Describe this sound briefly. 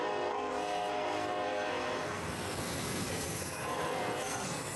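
A Norfolk Southern mixed-freight train rumbling past at close range, its locomotive horn sounding in several separate blasts.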